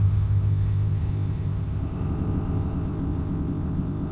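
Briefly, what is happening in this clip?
Cabin drone of a Dash 8-300 turboprop in cruise: a loud, steady low hum from the Pratt & Whitney Canada PW123 engines and propellers, with a rushing noise over it.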